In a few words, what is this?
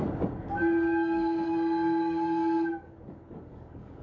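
train horn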